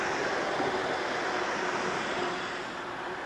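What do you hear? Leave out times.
A road vehicle passing by.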